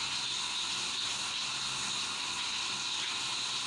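Running water hissing steadily.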